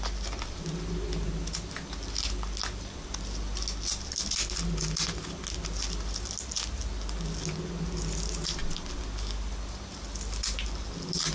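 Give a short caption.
Close-up chewing of boiled prawns, with sharp crackles and clicks of the prawn shells being pulled off by hand.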